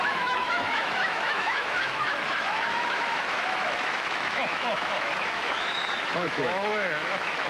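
Studio audience laughing and applauding in a steady wash of sound, with a few louder individual laughs near the end.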